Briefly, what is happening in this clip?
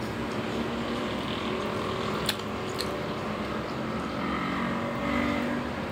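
A motor vehicle's engine running.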